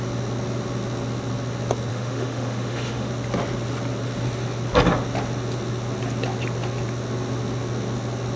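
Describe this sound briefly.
Steady low hum with a light hiss. A few small clicks come from a plastic miniature being handled and pressed onto its base.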